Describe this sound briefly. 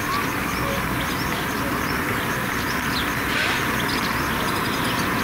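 Birds chirping over steady outdoor background noise.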